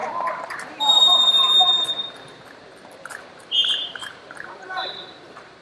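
A referee's whistle gives one loud, steady blast of about a second, starting about a second in. Two shorter, fainter whistle tones follow near the end, over the murmur of voices in the arena.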